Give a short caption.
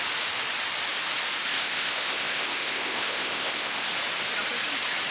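Seljalandsfoss waterfall's water crashing down close by: a loud, steady rushing hiss with no let-up.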